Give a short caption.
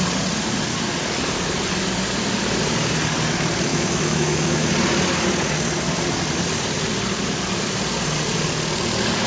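Engine-driven pressure washer running steadily, with an even hiss of high-pressure water spray over the engine hum.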